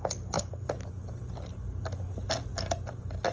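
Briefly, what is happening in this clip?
Small metal clicks and clinks as a ceiling fan's blade bracket and its screws are handled and lined up against a fan blade, scattered irregularly with a couple of busier clusters, over a steady low hum.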